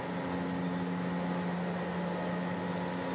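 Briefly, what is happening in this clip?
Steady low mechanical hum of a running motor, with a few faint clicks and knocks over it.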